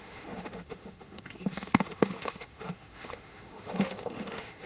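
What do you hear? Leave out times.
Hands handling a cardboard-lidded pit trap and grabbing the trapped bird inside.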